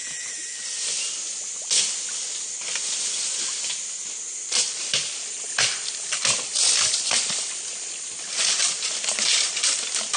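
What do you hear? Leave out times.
Bamboo being cut and handled.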